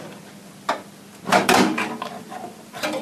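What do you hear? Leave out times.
Graphics card being pulled out of its slot in a desktop PC case: a few sharp clicks and knocks of the card, bracket and slot.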